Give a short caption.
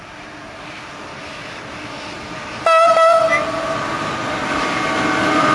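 Freight train on an electrified line, hauled by an SNCF electric locomotive.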